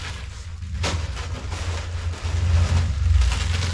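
Plastic packets of sweets crinkling as they are handled and shaken, with a sharp snap about a second in.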